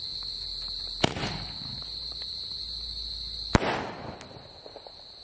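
Ben 10 firecracker going off in two sharp bangs about two and a half seconds apart, the second louder, each trailing off briefly. Crickets chirp steadily throughout.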